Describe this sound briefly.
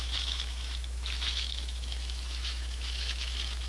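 Paper burger wrapper being crumpled and folded by hand.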